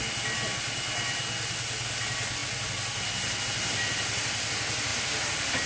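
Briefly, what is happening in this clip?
Steam locomotive hissing steadily as steam vents low near its front.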